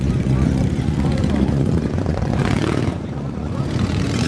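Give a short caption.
Motorcycle engine running at idle with a steady low rumble, under background voices.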